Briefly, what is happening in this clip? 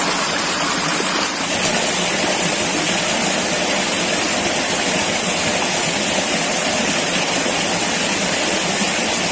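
Steady rushing of a stream: a dense, even wash of water noise with a high hiss on top.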